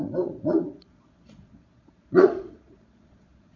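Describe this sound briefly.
German shepherd barking at the yard gate in two quick volleys.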